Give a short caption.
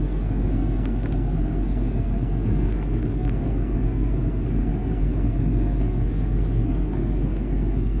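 Steady low engine and road rumble heard from inside a car's cabin, even in level, with no break.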